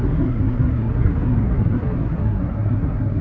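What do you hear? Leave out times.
Ferry engines running: a steady low drone with a constant hum in it.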